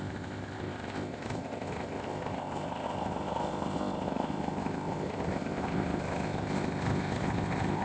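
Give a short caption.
Mahindra 475 DI tractor's four-cylinder diesel engine running steadily as it pulls a fully loaded trolley through mud.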